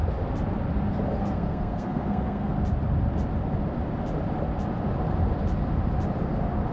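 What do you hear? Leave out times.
Steady rumbling noise of wind and choppy bay water against a rocky seawall.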